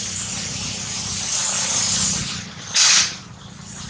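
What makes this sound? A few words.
vehicle engine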